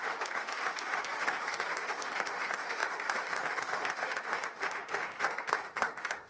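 Audience applauding. The dense clapping thins out to scattered separate claps in the last couple of seconds and is dying away at the end.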